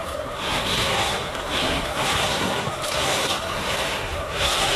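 Several soft rustling swishes, about a second apart, with the loudest near the end, over a faint steady hum.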